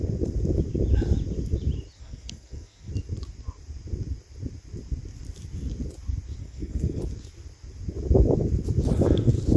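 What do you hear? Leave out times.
Wind buffeting the camera microphone.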